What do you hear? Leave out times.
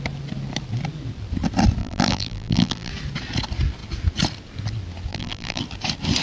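A cardboard box is handled and bags of plastic bricks are tipped out onto a plate.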